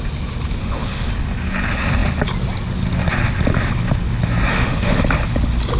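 Wind rumbling on the microphone while a hooked fish splashes and thrashes at the surface near the bank, with a few sharp clicks along the way.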